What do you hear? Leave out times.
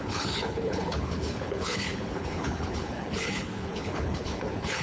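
Automatic paper-canister flanging and sealing machine running, with its conveyor and mechanism making a steady hum.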